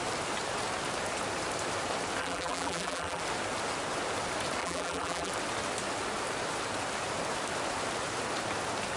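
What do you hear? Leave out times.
Steady rain falling: an even hiss with faint scattered drop ticks, unchanging throughout.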